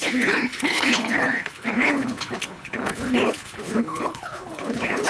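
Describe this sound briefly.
Three-week-old poodle puppies at play, growling, whimpering and squealing over one another almost without pause, with many small clicks and knocks mixed in.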